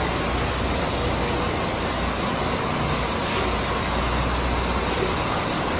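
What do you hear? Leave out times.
Rear-loader garbage truck running steadily as it creeps along the street, engine and road noise together.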